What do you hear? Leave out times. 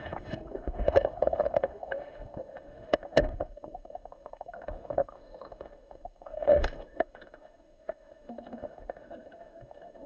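Surging water and gurgling, heard muffled through an action camera's waterproof housing underwater in shallow surf.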